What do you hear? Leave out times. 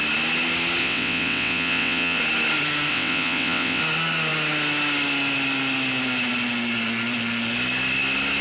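Pit bike's small single-cylinder engine running hard on track, its pitch climbing under throttle and dropping sharply at each gear change, several times over, with a steady high whine over it.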